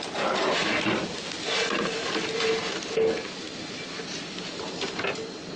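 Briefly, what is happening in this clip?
Spatula scraping and knocking against a frying pan as fried food is scooped out onto a plate.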